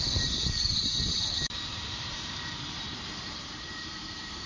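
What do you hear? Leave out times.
Daljit HB 200 A automatic horizontal metal-cutting bandsaw running as its blade cuts steel bar stock. There is a steady machine whine under a high metallic squeal.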